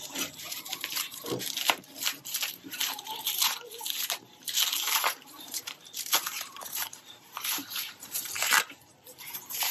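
Plastic bubble wrap being cut with scissors and pulled open by hand: irregular crinkling and crackling with many sharp snaps.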